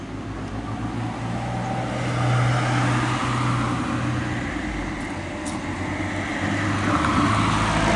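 A car running past on the street, its engine hum and road noise swelling to a peak about two and a half seconds in and then holding a little lower; the sound cuts off suddenly near the end.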